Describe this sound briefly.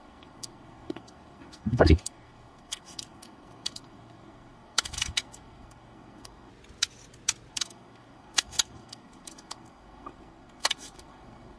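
Irregular light clicks, ticks and scrapes of hands laying thin aluminium coil wire back and forth across a glued film membrane stretched on a frame, with a few louder taps against the frame.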